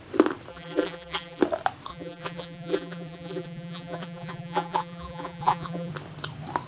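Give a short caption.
A person biting and chewing mango slices right at a clip-on microphone: many irregular wet mouth clicks and smacks.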